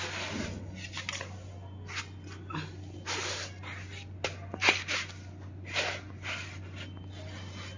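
Small plastic toy car pushed by hand across a rough concrete floor: a string of short scraping rushes as its plastic wheels roll and skid, over a steady low hum.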